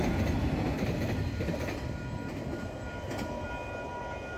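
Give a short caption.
Container wagons of a freight train rolling past at speed, wheels clattering over the rails.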